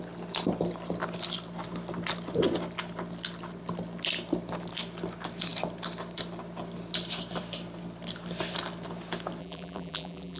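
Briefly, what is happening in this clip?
Close-miked chewing and mouth sounds of people eating pasta and noodles, with many short sharp clicks of forks against a foil-lined tray over a faint steady hum.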